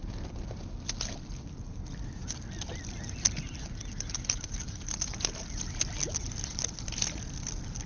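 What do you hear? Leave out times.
A flock of Canada geese at the water's edge calling and honking.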